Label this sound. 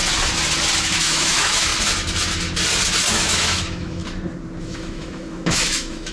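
aluminium foil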